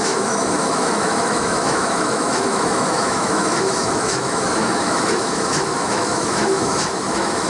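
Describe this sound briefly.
Rebuilt Bulleid Battle of Britain class steam locomotive 34053 Sir Keith Park, heard close beside its smokebox: steady steam and running noise.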